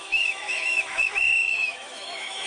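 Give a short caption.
A handheld whistle blown in a quick run of short blasts, about seven of them.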